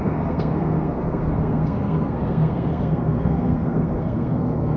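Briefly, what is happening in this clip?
Steady outdoor city background noise with a low hum.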